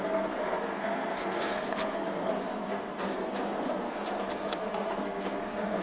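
Heavy rain falling steadily, a constant hiss with scattered light ticks through it.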